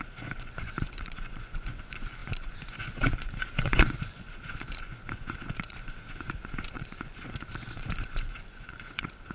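BMX bike rolling fast down a dirt and gravel track: tyres crunching and the bike rattling over bumps, with a bigger jolt about three and a half seconds in. A steady high-pitched whine sits over the rolling noise.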